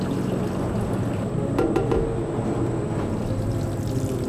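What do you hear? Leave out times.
Liquid dye poured from a metal pitcher into the metal feed funnel of a leather-dyeing drum, splashing and trickling, over the drum's steady machine hum.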